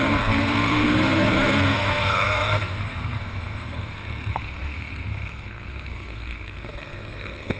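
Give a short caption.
Motocross bike engine heard from a camera mounted on the bike.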